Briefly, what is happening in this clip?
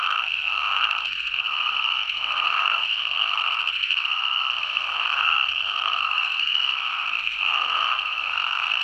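Spadefoot toads calling in a breeding chorus.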